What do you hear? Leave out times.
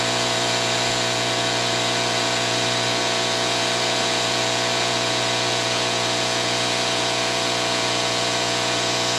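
Steady electrical hum over a constant hiss, several tones held level and unchanging throughout.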